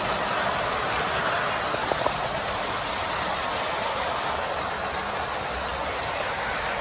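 Model train rolling along its track: a steady whirring rush of wheels on rail and motor, with a couple of faint clicks about one and a half seconds in.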